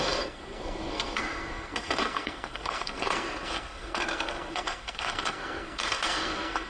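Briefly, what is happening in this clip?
Irregular clicks, knocks and light clatter, coming in uneven clusters with short gaps between them.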